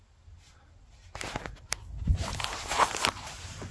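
Rustling and handling noise with scattered clicks and a few low thuds, starting about a second in: a person moving about and handling the phone and wired clips.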